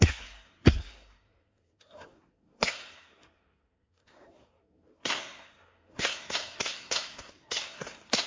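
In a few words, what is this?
whip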